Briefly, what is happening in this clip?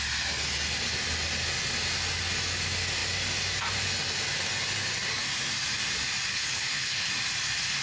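Lampworking bench torch hissing steadily while glass is worked in its flame.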